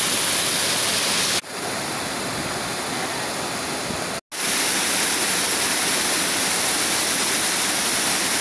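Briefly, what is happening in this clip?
Waterfall crashing onto rocks and into a pool: a steady rush of falling water.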